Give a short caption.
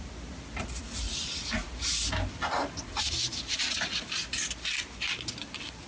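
A sheet of paper rustling and sliding across a hard tabletop.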